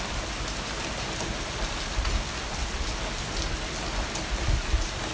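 Heavy rain pouring in large drops, a steady dense hiss of rain hitting the roof tiles, fence and garden. A few low thumps stand out, about two seconds in, near the five-second mark and near the end.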